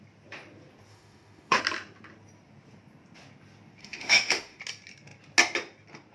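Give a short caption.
Metal clanks and clinks from a pressure cooker as its lid is fitted onto the pot and closed.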